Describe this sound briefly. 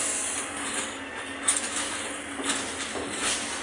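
Wheeled excavator's engine running with a steady hum, over irregular sharp clanks and rattles of scrap metal being handled.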